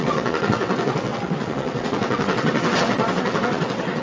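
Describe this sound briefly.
Steady running noise of a passenger train in motion, heard from inside the car, with a few faint knocks from the car and track.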